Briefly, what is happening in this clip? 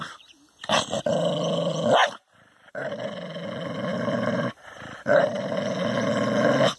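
A dog growling and barking aggressively at its own reflection in a mirror: a few sharp barks.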